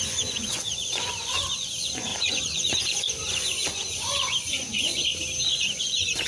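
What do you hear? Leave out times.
A flock of chicks peeping continuously, many short high cheeps overlapping, with scattered clicks.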